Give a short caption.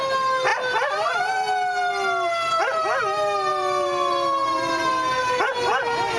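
A standard poodle howling along with a fire truck siren: the siren holds one steady tone that slowly sinks in pitch, while the dog gives a string of short rising-and-falling howls.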